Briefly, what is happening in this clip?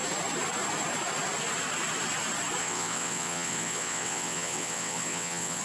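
Steady outdoor background hiss with a thin, constant high whine.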